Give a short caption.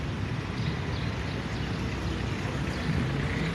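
Street traffic.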